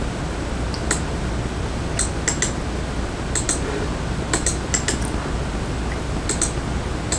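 Computer keyboard keys and mouse buttons clicking, faint, in short pairs and small clusters about once a second.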